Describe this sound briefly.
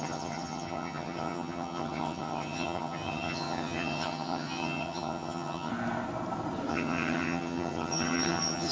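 Wild birds calling.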